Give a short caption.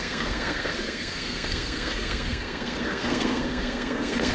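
Mountain bike ridden down a rocky technical trail: wind rumbling on the microphone over the rolling of knobby tyres on dirt and rock.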